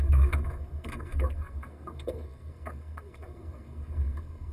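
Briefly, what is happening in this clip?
Low rumble of a small aluminium fishing boat on the water, with scattered knocks and clicks as anglers move about the hull and handle their rods and reels.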